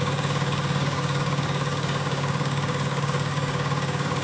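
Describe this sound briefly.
8mm cine projector running: a steady mechanical whirr and hum.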